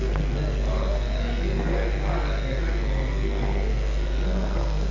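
Steady low electrical hum and hiss of the recording's background, with a single sharp click just after the start.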